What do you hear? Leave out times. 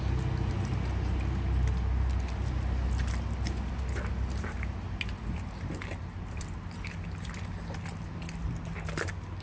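German Shepherd chewing and gnawing a raw chicken leg quarter, with wet crunches and sharp cracks at irregular moments.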